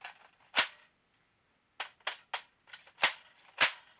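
Orange Nerf Elite 10-round plastic magazine knocking against the magazine well of a Nerf M41A Pulse Rifle in a series of sharp, uneven plastic clacks as it is pushed in. The magazine will not seat: it does not work in this blaster.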